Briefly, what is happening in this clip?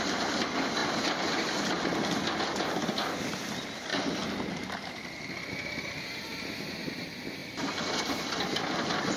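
Diesel engine of heavy earthmoving machinery running steadily under load.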